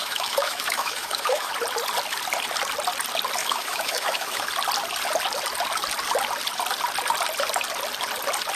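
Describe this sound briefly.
Small shallow brook babbling over stones: a steady, close trickling and gurgling of running water.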